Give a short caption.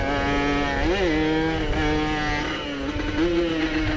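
Yamaha RX-King's two-stroke single-cylinder engine running under way at a steady note.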